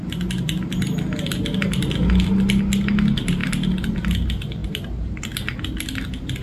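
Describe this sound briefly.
Typing on a Neo65 mechanical keyboard with Cherry Hyperglide Black linear switches on a carbon-fibre plate, no foam, and PBT keycaps.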